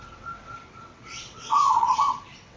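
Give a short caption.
Zebra dove cooing.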